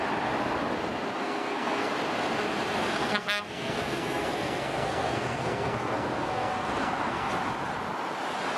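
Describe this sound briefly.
Steady dual-carriageway traffic noise: tyres and engines of passing lorries and cars.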